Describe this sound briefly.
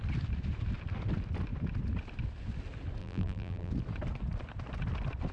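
Wind buffeting a helmet-mounted microphone during a fast mountain-bike descent, over the steady rumble of a steel hardtail's tyres rolling on a dirt trail strewn with dry fallen leaves. The noise is continuous.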